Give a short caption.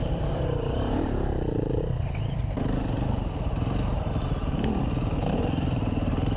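Husqvarna FE 501 single-cylinder four-stroke enduro engine running under way off-road, its pitch rising and falling as the rider works the throttle.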